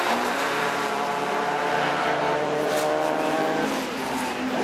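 Rallycross car engine at high revs, its note climbing steadily for about four seconds and then breaking off near the end.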